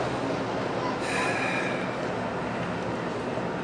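Steady background noise of a large indoor horse-show arena, with one short high-pitched squeal about half a second in.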